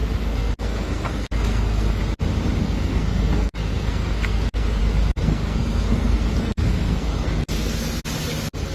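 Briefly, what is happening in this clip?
Steady low rumble of the fishing boat's engine, broken into short pieces by frequent brief gaps.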